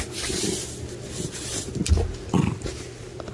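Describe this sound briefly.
A calico cat rolling on its back on a wooden floor, making a few short low sounds, with a soft rustle of fur against the floor early on.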